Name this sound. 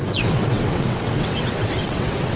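songbird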